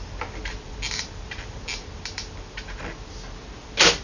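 Small handling noises as a clear polycarbonate (Lexan) sheet is pressed onto a terrarium lid frame with a hot glue gun in hand: scattered soft clicks and rustles, with one sharp click about four seconds in.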